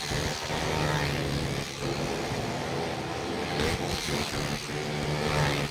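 Steady motor drone with evenly spaced overtones, over dense, busy background noise.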